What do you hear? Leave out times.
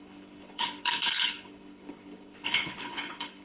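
Small white pebbles clicking against each other and against the glass of a terrarium jar as they are set in by hand.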